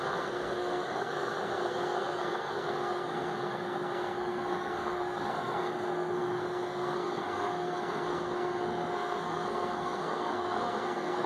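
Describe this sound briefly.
Valmet 603S feller buncher running steadily as the machine drives and turns, with its engine noise even throughout and a few steady whining tones on top.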